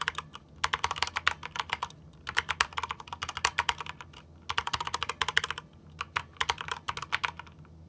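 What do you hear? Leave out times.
Typing on a Razer DeathStalker V2 Pro low-profile keyboard with linear red optical switches.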